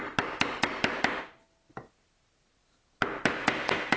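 Chiselling into a wooden board: two runs of quick, sharp knocks, about five a second, with a single knock between them.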